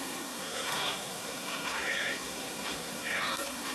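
Film dialogue and soundtrack playing faintly through the small speakers of a Samsung Galaxy Note and a Galaxy S2 at once, the two phones out of step with each other. The voices sit high with little low end, over a steady faint hum.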